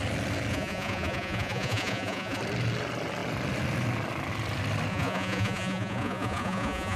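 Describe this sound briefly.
Several demolition derby cars' engines revving up and down together, loud and unbroken, as the cars ram and reverse into one another, with now and then a bang of a collision.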